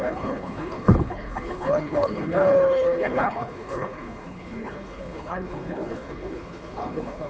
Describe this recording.
unterhaltung, französisch, herberge, restaurant, hütte